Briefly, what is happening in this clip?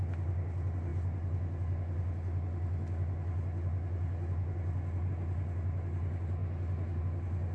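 Kenmore top-load washing machine running with its agitator turning: a steady low motor hum that holds even throughout.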